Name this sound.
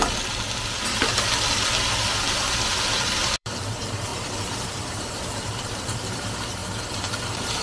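kitchen noise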